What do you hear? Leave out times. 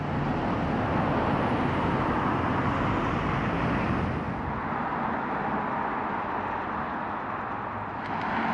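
Road traffic going by: a continuous wash of tyre and engine noise that rises and falls as vehicles pass.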